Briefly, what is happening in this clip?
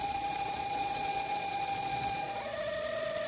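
Drill spinning a step bit through the guide bushing, drilling out a broken fuel injector hold-down bolt in a Ford 6.7L Power Stroke cylinder head.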